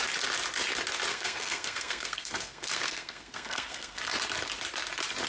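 Plastic bag crinkling as it is handled: irregular rustling crackles, thinning out about halfway through.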